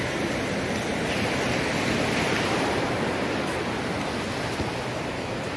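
Sea surf breaking and washing up a sandy beach: a steady rushing noise that swells a little around two seconds in.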